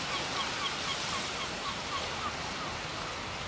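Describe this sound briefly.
Steady wash of surf on a shingle beach.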